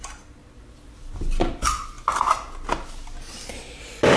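Trading cards and a clear plastic case being handled: soft clicks and rustles, then a louder brief brush a little over four seconds in as the card stack is set down on the table.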